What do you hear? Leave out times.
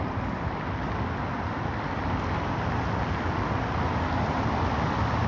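City street traffic: a steady hum of passing cars.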